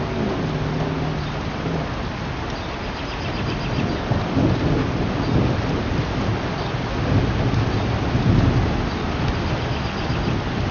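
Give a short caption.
Thunderstorm moving in: a steady hiss of rain.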